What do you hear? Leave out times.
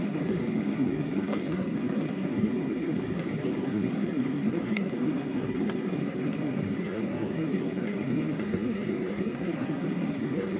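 Steady cabin noise of a jet airliner taxiing, its engines running at low power, heard from a window seat over the wing. A faint steady whine sits above the rumble.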